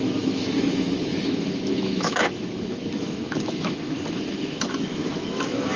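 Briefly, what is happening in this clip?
Rubber PCV hoses being worked by hand onto their engine ports: rubber rubbing and shifting with scattered small clicks.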